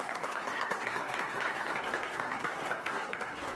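Audience applauding, a dense patter of many people's claps that tails off near the end.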